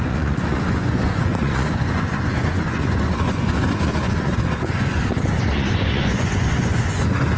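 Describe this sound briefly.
Road noise in a moving car on a highway: steady tyre rumble and wind rush.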